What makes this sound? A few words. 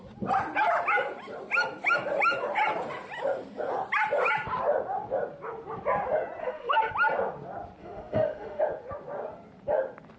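dog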